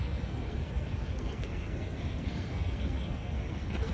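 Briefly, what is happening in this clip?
Steady outdoor ambience dominated by a low rumble of wind on the microphone.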